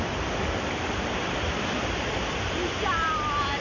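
Surf washing onto a sandy beach, a steady rushing noise, with voices in the background. About three seconds in there is a brief high call that falls in pitch.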